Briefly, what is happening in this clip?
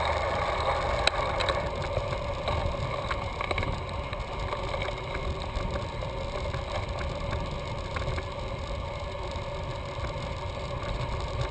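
Steady rolling noise of a Catrike Musashi recumbent trike on a paved road: tyre and drivetrain noise with a few sharp knocks.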